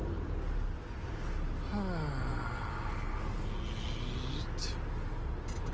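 Semi truck's diesel engine running under steady road rumble. About two seconds in, its pitch falls as the revs drop, then holds steady. A brief sharp sound comes near the end.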